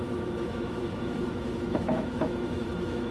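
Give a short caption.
Motor of an electric noodle press running with a steady hum as it extrudes fresh 100% buckwheat noodles through its die.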